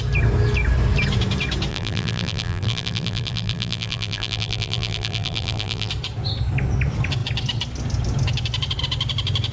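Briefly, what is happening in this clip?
Javan kingfisher (tengkek buto) calling in a fast, harsh rattle of rapid repeated notes, in long runs with a few short breaks, over a steady low hum.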